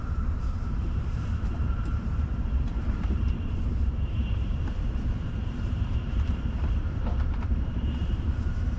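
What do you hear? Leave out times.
Shinkansen bullet train running at speed.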